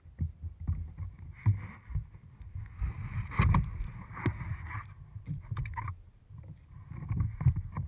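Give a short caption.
Water splashing and sloshing around a kayak, with irregular low knocks and bumps carried through the hull.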